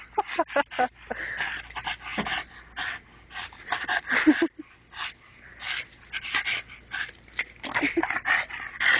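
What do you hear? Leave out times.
A dog panting in quick, short breaths.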